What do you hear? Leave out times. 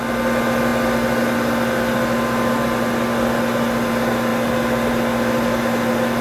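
Steady electrical hum with a faint whine from the computer setup.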